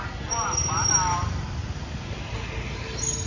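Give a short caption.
Motorbike and car traffic passing close on a narrow street: a steady low engine rumble, with people's voices in the street around it.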